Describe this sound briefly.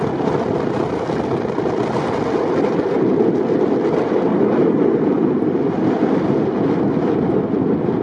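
Wind blowing across the microphone: a steady, loud rushing noise.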